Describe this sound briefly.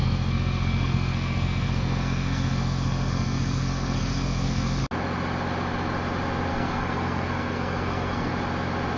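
Heavy engine of a crane running steadily at an even, low pitch while it holds a suspended steel frame.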